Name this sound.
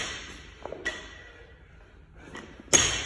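barbell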